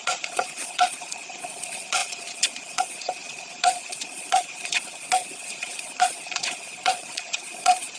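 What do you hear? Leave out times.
Axe blows chopping into fresh-cut wood.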